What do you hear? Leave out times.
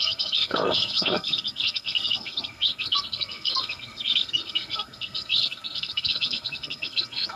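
A brood of country-chicken chicks peeping constantly in a dense high-pitched chorus, with a mother hen giving short low clucks in pairs and threes during the first two-thirds.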